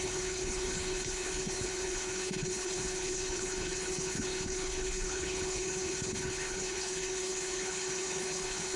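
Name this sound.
toy motor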